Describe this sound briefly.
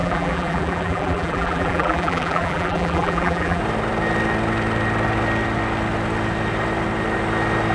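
Bell 412 helicopter running on the ground before take-off, its engines and rotor making a loud, steady sound that holds even throughout.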